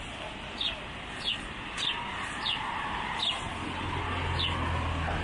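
Outdoor street ambience: a bird chirping over and over in short, falling notes. A vehicle engine's low drone grows louder in the second half.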